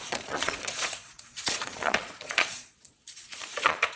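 Pages of a hardcover picture book being turned and pressed flat by hand: faint paper rustling and brushing in several short bursts.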